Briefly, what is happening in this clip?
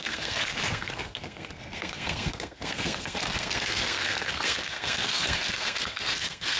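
Crumpled brown kraft packing paper crinkling and rustling as it is handled and unwrapped.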